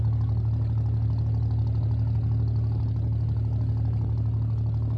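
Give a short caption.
Abra's inboard diesel engine running at a steady low drone, heard from on board, with water churning in the boat's wake.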